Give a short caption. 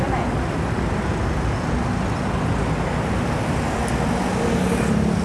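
Steady traffic noise from a busy city road, with motorbikes and cars passing close by.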